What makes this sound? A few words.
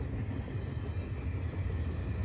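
freight train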